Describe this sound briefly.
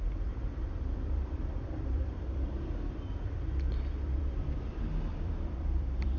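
Steady low rumble in the background.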